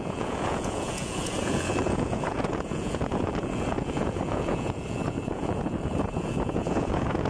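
Motorcycle being ridden at speed, its engine running under a steady rush of wind buffeting the microphone.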